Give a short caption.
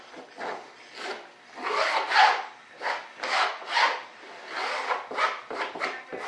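Gloved hand rubbing fiberglass cloth into tacky resin in the corners of a mold.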